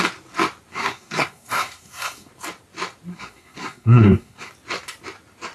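A person chewing crunchy ridged potato crisps (Smith's Double Crunch), short dry crackles at about two and a half a second, with a brief low thump about three and a half seconds in.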